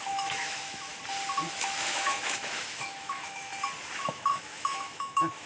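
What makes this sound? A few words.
cattle bell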